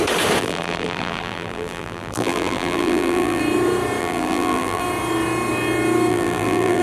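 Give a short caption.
Steel mesh gate of a Marathon 4830 HD vertical cardboard baler pulled down with a few clanks and a sliding rattle.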